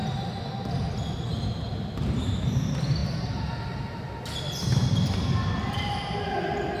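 Live basketball play on a wooden court in a large hall: the ball dribbled and bouncing on the floor, short high-pitched sneaker squeaks, and players' voices calling out, all echoing. One sharp knock comes about four and a half seconds in.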